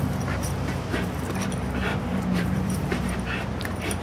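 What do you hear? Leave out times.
American pit bull terrier growling low and steadily while tugging at a spring pole toy, with many short rustles and clicks from the rope, his jaws and his paws on the grass.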